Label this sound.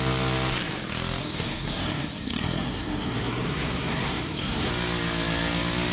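string trimmer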